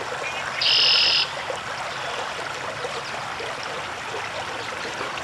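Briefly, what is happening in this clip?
Outdoor pond ambience: a steady hiss.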